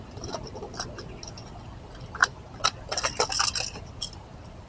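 Small clicks, taps and scratchy rustles of a fishing lure and tackle being handled by hand. A sharp click comes about two and a half seconds in, then a quick run of small clicks and rustles.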